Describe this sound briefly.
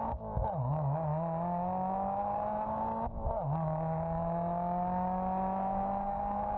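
Subaru WRX turbocharged 2.0-litre flat-four running through an Invidia Q300 cat-back exhaust, accelerating in gear.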